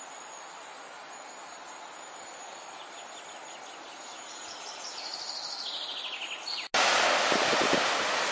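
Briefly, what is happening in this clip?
A steady high-pitched insect chorus.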